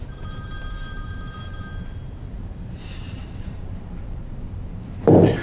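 A mobile phone sounding a single bell-like chime: a chord of high ringing tones that dies away over about two seconds. A brief, loud voice sound comes near the end.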